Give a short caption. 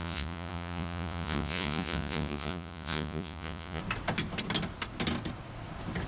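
2005 Mazda MPV power window regulator and motor knocking and rattling against the door's sheet metal as it is worked out through the inner door panel: irregular clanks and clicks over a steady low background hum.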